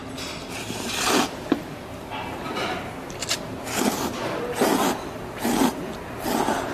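A person slurping thin wheat noodles (janchi guksu) in quick drawn slurps, about one a second, with a short click near the start.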